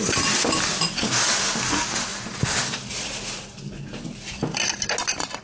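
Tableware clinking: chopsticks and stainless steel bowls knocking together in scattered strikes, with a quick run of clinks about four and a half seconds in.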